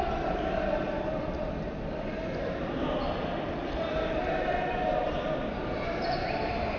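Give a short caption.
Futsal played on a wooden sports-hall court: the ball knocked and kicked between players, heard faintly through a steady echoing hall ambience with distant voices.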